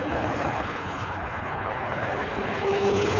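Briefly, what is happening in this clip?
Cars and trucks passing by on the road, the noise swelling and fading with each vehicle.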